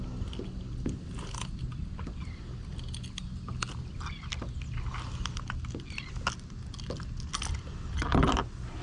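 Steady low hum of a boat motor, with scattered sharp clicks and knocks of gear being handled and one loud thump about eight seconds in.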